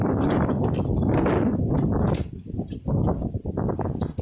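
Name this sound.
wind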